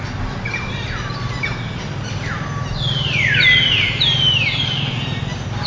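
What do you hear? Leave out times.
Birds calling over and over: short whistled notes that each slide down in pitch, often overlapping, above a low steady rumble.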